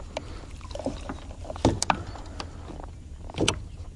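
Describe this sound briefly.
Water sloshing at the side of a plastic kayak as a freshly caught redfish is held in the water, with a few sharp knocks against the hull.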